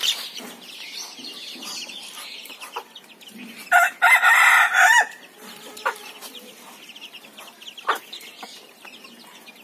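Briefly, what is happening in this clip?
Chickens clucking and chicks peeping, with sharp taps of beaks pecking at a clay feed bowl.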